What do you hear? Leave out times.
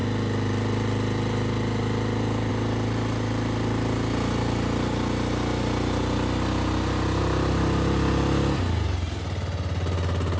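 Bajaj Pulsar 220F's single-cylinder engine running while riding; the engine note climbs slowly.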